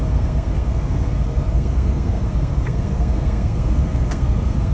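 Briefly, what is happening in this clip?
Steady low rumble inside a parked minivan's cabin.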